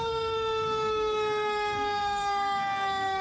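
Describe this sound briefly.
A KME fire engine's siren wailing as the engine responds to an emergency call.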